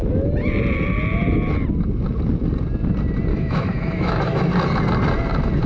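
Wind rushing over a roller coaster's onboard camera microphone as the train runs, with a rider letting out a long scream about a second in and more yelling near the end.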